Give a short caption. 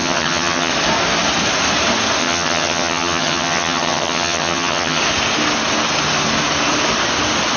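Model trains running on the layout's track: a steady, even running noise with no sudden sounds.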